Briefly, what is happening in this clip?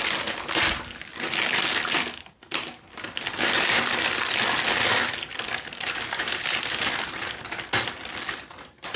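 Clear plastic bag crinkling and rustling as it is handled and pulled off a plastic toilet-cistern inlet valve.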